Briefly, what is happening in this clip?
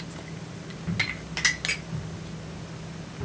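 Small clicks and taps from handling a plastic lipstick tube and small metal tools.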